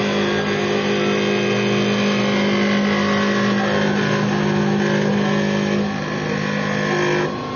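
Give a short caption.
CNC wood turning lathe running, its cutter shaving a spinning wooden spindle: a noisy cutting sound over a steady motor hum.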